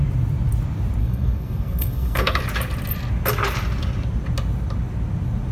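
Small metal objects clinking and jingling in two short bursts a little past the middle, over a steady low rumble.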